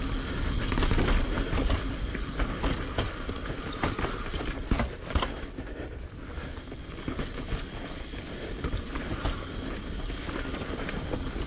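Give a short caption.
Mountain bike descending a rough dirt trail: tyres rolling and crunching over dirt and rocks, with the frame and chain rattling and knocking over bumps, and a steady low rumble of wind on the helmet camera's microphone.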